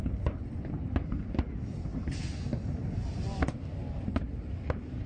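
Aerial fireworks display: shell bursts bang in quick, irregular succession, about two a second, over a continuous low rumble of further explosions. A hissing, crackling stretch comes about halfway through.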